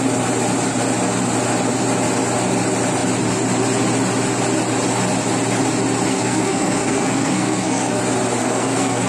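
Electric grain mill running steadily under load, grinding cacao beans, rice and cinnamon into meal, with a constant motor hum under the grinding noise.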